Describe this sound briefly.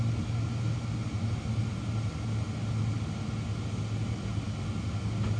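Boeing 777-200's GE90 turbofan engines heard inside the cabin from a seat beside the engine, a steady rumble while the airliner taxis before takeoff.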